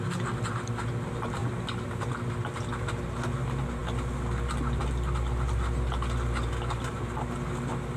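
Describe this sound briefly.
Siberian husky lapping a milky drink from a stainless steel bowl: a rapid run of small wet tongue clicks and splashes.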